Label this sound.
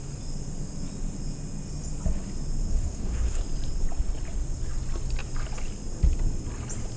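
deer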